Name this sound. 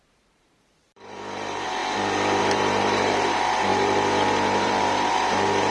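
table saw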